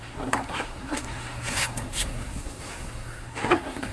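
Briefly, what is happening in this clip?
Scattered light clicks and knocks as a cut honeycomb mesh grille panel is handled and pressed against a car's lower bumper to test its fit.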